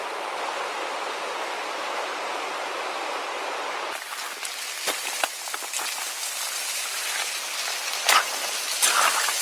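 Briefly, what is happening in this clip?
Steady rush of a rocky creek flowing.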